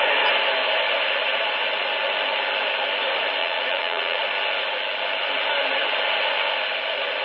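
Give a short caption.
Shortwave AM broadcast from CFRX Toronto on 6070 kHz, received across the Atlantic: faint voices through static and hiss, too noisy to make out, in thin, tinny audio that runs on without a break.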